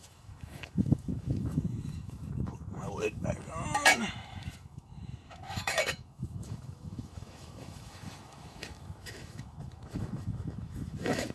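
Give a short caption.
Wind buffeting the microphone outdoors.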